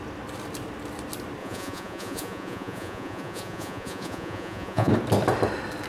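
Scissors cutting plastic cling wrap: faint light ticks at first, then a quick run of several sharp snips about four and a half seconds in.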